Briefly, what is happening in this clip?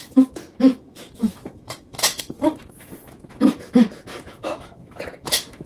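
Plastic and paper grocery bags rustling and crinkling in several long bursts as food and a live crab are unpacked, with scattered clicks of metal tongs. A few short stifled vocal squeaks come in between the bursts.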